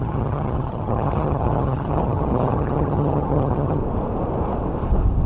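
Wind buffeting the microphone over the wash of small sea waves, a steady loud rumble and hiss with no clear tones.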